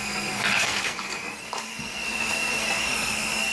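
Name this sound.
hand mixer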